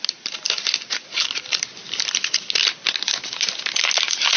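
Crinkly paper wrapping around a bar of handmade soap rustling and crackling as it is handled and unwrapped by hand. The crackles are irregular, with louder bursts about three seconds in and again just before the end.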